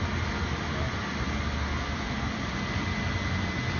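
A fire truck's diesel engine idling, a steady low rumble with a faint steady high tone over it, and some wind noise on the microphone.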